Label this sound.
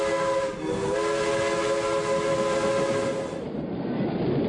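train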